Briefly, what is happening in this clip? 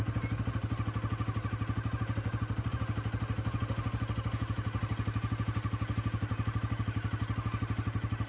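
Motorcycle engine running steadily while riding, its low note holding even with no revving.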